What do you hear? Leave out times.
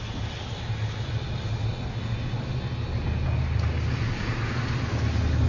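Car running, heard from inside the cabin.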